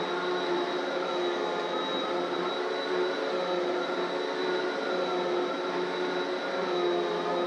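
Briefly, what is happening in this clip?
Upright Hoover bagless vacuum cleaner running steadily as it is pushed over a floor mat, with a steady high whine over its motor hum and a tone that wavers up and down.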